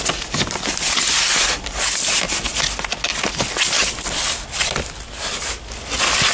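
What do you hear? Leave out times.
Old cardboard LP record jackets being flipped through by hand, each one sliding and scraping against the next: a quick series of dry rasps.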